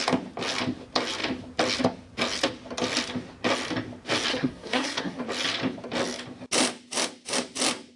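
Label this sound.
scraping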